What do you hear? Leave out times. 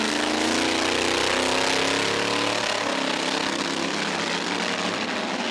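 JCB GT backhoe dragster's Chevrolet V8 engine at full throttle on a drag-strip run.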